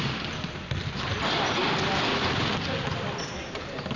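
A basketball bouncing on a hardwood gym floor during a game, mixed with players' indistinct voices, with a busier stretch about a second or two in.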